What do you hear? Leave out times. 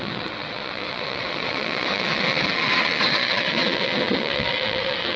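Electric trains passing on station tracks. A freight train of car-carrier wagons is running past.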